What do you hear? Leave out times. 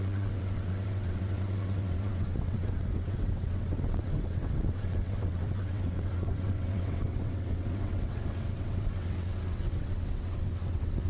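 Tow boat's engine running steadily at speed while pulling a wakeboarder, a low even hum, over rushing water and wind buffeting the microphone.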